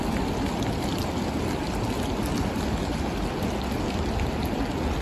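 Steady rain in a forest: an even rushing noise with faint, scattered ticks of drops.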